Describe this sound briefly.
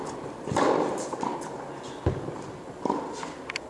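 Tennis rally on an indoor court.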